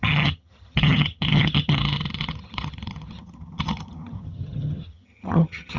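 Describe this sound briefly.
Harsh, breathy vocal bursts of a man's wheezing laughter.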